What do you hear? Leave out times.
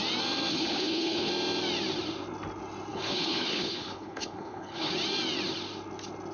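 Electric motor and metal gear train of a 1/14 scale RC tractor truck whining as the gearbox, differentials and cardan shafts spin unloaded with the wheels in the air. It is revved up and down several times.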